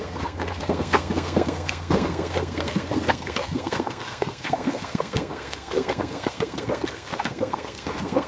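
Horses walking through shallow water and mud: hooves splashing and squelching in an irregular run of steps.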